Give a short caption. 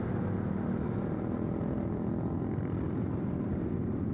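Motorcycle engine running steadily while riding at speed, with wind rushing over the rider-mounted microphone.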